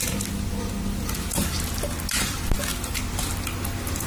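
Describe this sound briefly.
Hands mixing pieces of carp into a thick, wet chilli and coconut-milk marinade in a steel bowl: soft squelching with a few sharp knocks.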